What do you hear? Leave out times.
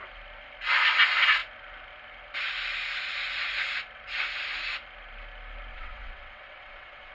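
Three blasts of compressed air from an air blow gun.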